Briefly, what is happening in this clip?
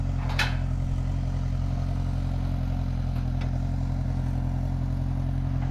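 Engine of a 2024 Can-Am side-by-side idling steadily.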